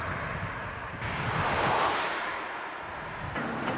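Road traffic: cars passing close by, their tyre and engine noise swelling and fading, one passing about one and a half seconds in. Near the end it changes to the steady low hum of a moving bus heard from inside.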